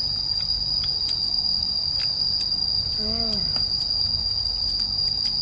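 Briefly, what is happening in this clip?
Insects chirring in one steady, high-pitched drone, with a few faint ticks.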